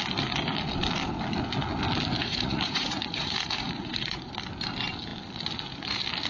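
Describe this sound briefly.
Cod puddings sizzling and crackling as they fry in a cast-iron pan on a gas camp stove, a steady dense crackle of tiny pops.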